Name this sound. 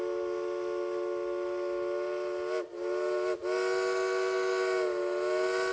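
steam whistle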